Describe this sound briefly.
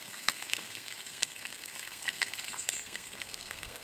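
Whole brook trout and its roe frying in a frying pan over a campfire: a steady sizzle with frequent sharp pops and crackles.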